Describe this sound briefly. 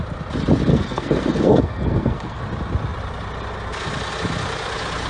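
MAN TGX 26.440 truck's six-cylinder diesel engine idling steadily.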